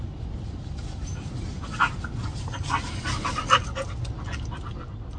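A dog panting during rough play, in quick short bursts that cluster between about one and a half and three and a half seconds in.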